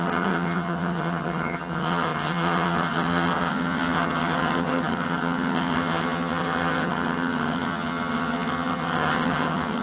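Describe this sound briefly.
Citroën Saxo rally car's engine at racing speed, heard from inside the cabin. The revs climb and drop back again and again through gear changes, and sag several times as it slows for bends.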